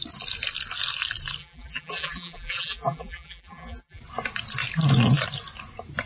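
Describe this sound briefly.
Black bean sauce noodles (jajangmyeon) being stirred and lifted with wooden chopsticks, making wet, sticky sounds.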